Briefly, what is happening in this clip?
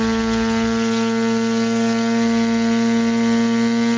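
Fox .50 model airplane engine with a Davis diesel conversion head, spinning a 14x6 APC propeller at high speed.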